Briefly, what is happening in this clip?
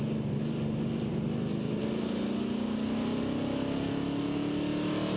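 A Dare Stock race car's engine heard from inside its cockpit at racing speed. The pitch climbs steadily as it accelerates and drops back when it lifts off, several times over.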